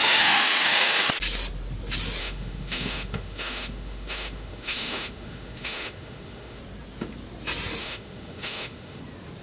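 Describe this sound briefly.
Angle grinder with a sanding disc grinding the steel cleaver blade.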